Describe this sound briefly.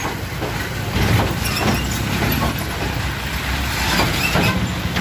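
Diesel trucks passing over a railway level crossing: engines running with repeated clunks and rattles as the wheels and bodies jolt across the rails.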